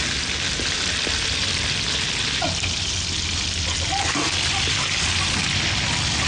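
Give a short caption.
Fish steaks sizzling steadily in oil in a metal pan, with a metal spoon clinking and scraping against the pan several times as the pieces are turned and lifted.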